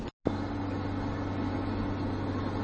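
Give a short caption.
Steady drone of a car's engine and tyres at highway speed, heard from inside the cabin.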